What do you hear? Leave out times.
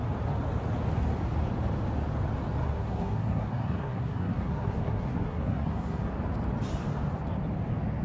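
Diesel engine of a flatbed tow truck running as the truck pulls up.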